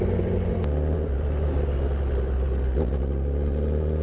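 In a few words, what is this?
motorcycle engine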